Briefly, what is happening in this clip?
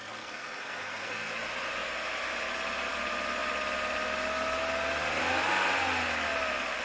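1997 Mercedes-Benz A-Class four-cylinder petrol engine idling and being revved.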